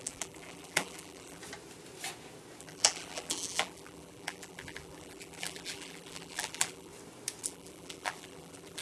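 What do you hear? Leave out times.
Flat cardboard shipping sleeve being slit and pried open by hand: irregular sharp clicks, scrapes and short tearing noises of stiff card, over a faint steady hum.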